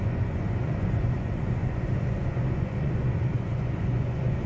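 Chevy Cobalt's 2.2-litre four-cylinder engine running steadily at about 2,000 rpm while cruising at about 50 mph, heard from inside the cabin with road and tyre noise.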